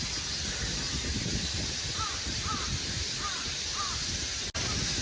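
A bird calling four times, short arched calls about half a second apart, over a steady outdoor background noise. Near the end the background noise steps up suddenly and gets louder.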